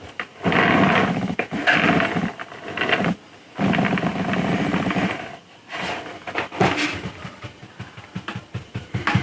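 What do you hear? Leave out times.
Small model-kit pieces being handled and test-fitted by hand.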